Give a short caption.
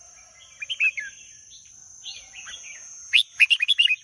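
Red-whiskered bulbul singing.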